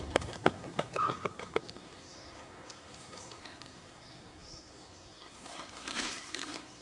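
Quick running footsteps on pavement, then a quieter outdoor background with a short bird chirp and a brief rustle about six seconds in.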